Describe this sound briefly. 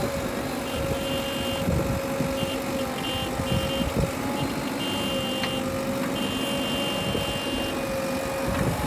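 JCB 3DX backhoe loader's diesel engine running steadily while its bucket digs and dumps earth.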